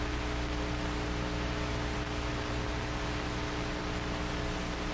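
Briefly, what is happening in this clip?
Steady electrical hum with several fixed tones, under an even hiss: the background noise of an old film soundtrack, with no other sound.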